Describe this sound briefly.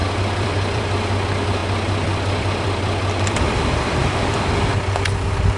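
Diesel railcar engine idling steadily at the platform, a continuous low hum with a steady higher drone.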